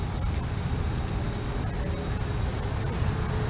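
Evening insect chorus, a steady high trilling, over a low rumble of wind on the microphone, with a brief low thump near the end.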